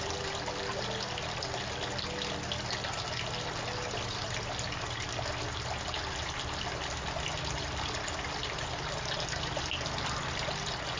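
Small stone garden bubbler fountain, its water welling over the top and trickling and dripping down steadily. A single brief sharp tick stands out about nine seconds in.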